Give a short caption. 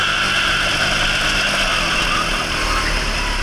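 Electric go-kart heard from the driver's seat: the motor's whine rises in pitch as the kart speeds up and dips as it slows, several times over, above a steady rush of tyre and wind noise.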